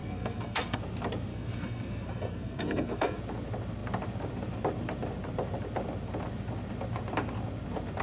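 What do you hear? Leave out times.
Scattered clicks and knocks of a metal mount bracket and screws being handled and fitted on the plastic back of a flat-panel TV.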